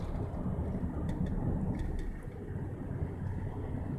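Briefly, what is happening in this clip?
Low road and wind rumble of a moving car, heard from inside.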